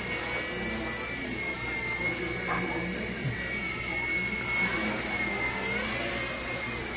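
Walkera CB100 micro RC helicopter's electric motors and rotors whining steadily in flight, the pitch wavering slightly with the throttle and dipping briefly near the end.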